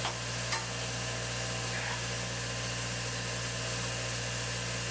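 A machine running with a steady low hum, with two light clicks within the first second.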